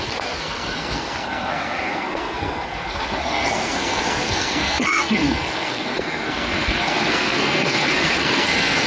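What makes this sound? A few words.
stream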